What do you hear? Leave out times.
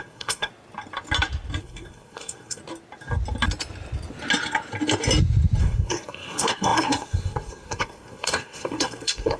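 Small 10-24 flathead screws and nuts clinking and rattling against a metal panel plate as they are fitted and started by hand: irregular light metallic clicks, with a few dull knocks of the plate shifting on the bench.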